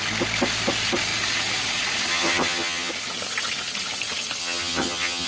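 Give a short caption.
A kitchen knife cutting carrot and onion on a plastic cutting board: a handful of irregular sharp taps as the blade meets the board, over a steady hiss.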